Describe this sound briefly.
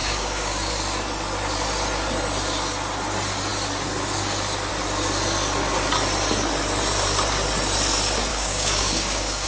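Automatic syringe assembly machine running: its rotary star-wheel turrets turning with a steady mechanical whir, a regular repeating clatter and a hiss of pneumatic air.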